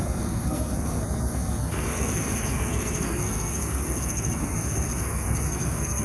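Steady low rumble with insects chirping over it. From about one and a half seconds in, a short high trill repeats at an even pace, about three every two seconds, over a continuous high insect hum.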